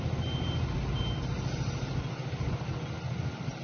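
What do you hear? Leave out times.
Heavy diesel engines of a rail work vehicle running as the work train is moved slowly along the track.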